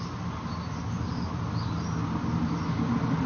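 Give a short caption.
Birds chirping in short, scattered calls.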